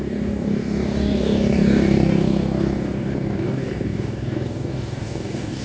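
A motorbike passing by on the road, its engine growing to its loudest about one and a half seconds in and then fading away.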